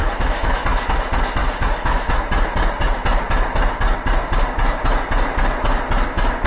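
Circa-1917 Palmer 12 hp two-cylinder marine engine running at a steady idle, firing in sharp, even beats about five a second.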